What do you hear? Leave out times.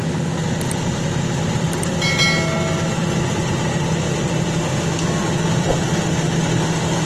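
Maxxi Bimo Xtreme 2.0 L rice combine harvester running steadily as it harvests, a continuous engine hum under the noise of its cutting and threshing works.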